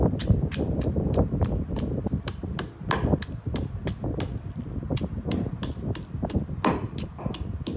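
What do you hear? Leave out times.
Stone pestle pounding shallots, garlic and ginger in a granite mortar.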